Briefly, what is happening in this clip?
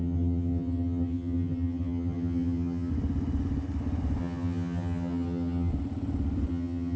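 Motor vehicle engine running with a steady drone.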